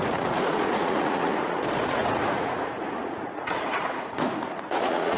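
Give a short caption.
Fireworks display going off in a dense, continuous barrage: sharp bangs one after another, each trailing off, with a few brief lulls between salvos.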